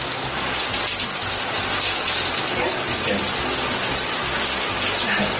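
Bathtub faucet running, a steady rush of water splashing into the tub.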